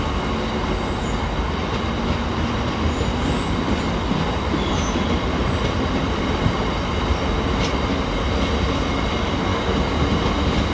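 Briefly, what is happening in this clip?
Empty bogie coal hopper wagons of a freight train rolling past at speed, their wheels clattering over the rail joints with a faint, steady high squeal.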